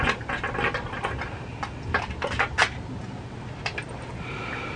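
Blind-box pin packaging being handled and opened by hand: scattered small clicks and taps, with a soft rustle near the end.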